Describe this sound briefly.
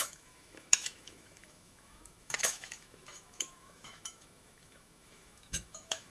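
Fork and spoon clinking and scraping against a ceramic plate during a meal: irregular sharp clinks, a few dozen, with quiet gaps between.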